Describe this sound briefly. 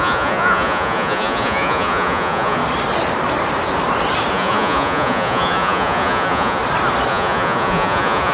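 Outdoor ambience with scattered faint bird chirps over a steady hiss.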